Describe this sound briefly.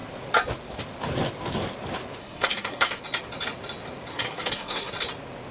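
Runs of quick metallic clicks and clanks from a wrench turning the threaded stud levelling adjusters under a steel welding-table top.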